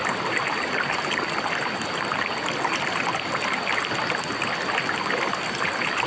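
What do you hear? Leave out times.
Spring-fed forest stream flowing steadily, a constant trickling babble of water.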